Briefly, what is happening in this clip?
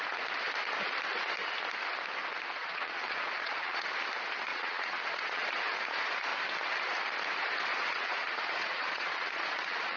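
A large audience applauding steadily and at length, with slight swells and dips.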